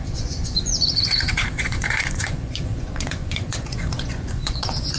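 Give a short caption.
A cat chewing dry kibble, with sharp crunches here and there.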